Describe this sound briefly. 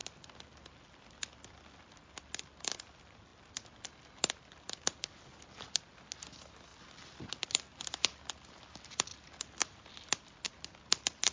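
Small campfire of split kindling crackling, with sharp, irregular snaps and pops from the burning sticks.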